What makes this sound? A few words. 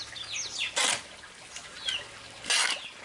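shovel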